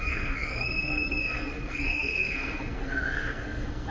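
Children shrieking at play on a water splash pad: several long, high-pitched squeals one after another, over a steady low hum.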